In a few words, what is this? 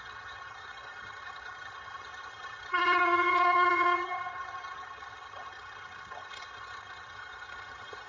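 train horn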